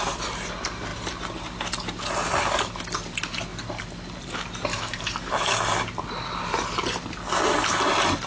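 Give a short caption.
Several people eating instant noodles: repeated short slurps of noodles and sips of broth from bowls, with chewing in between.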